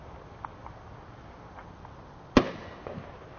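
Aerial firework shells going off: a sharp bang at the start, a couple of faint pops, then a louder bang about two and a half seconds in that rings out with an echoing tail.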